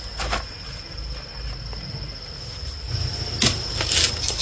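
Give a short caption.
Curved machete chopping into a green banana stalk to cut off hands of bananas.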